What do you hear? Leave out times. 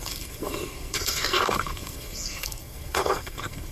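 A flat metal spatula stirring simmering curry in a metal kadai, with a few short scrapes and knocks against the pan.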